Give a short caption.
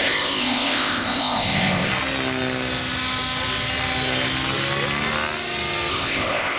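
7HV nitro radio-controlled helicopter flying aerobatics: its glow engine and rotor head run with a whine that swoops up and down in pitch again and again.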